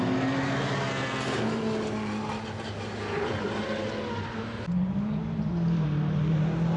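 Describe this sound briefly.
Rallycross race car engines running hard and revving up through the gears, the pitch climbing and dropping back at each shift, in repeated loud waves as cars come past.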